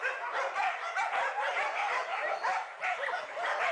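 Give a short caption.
Several kennelled dogs barking and yelping at once, a continuous overlapping din with no pauses.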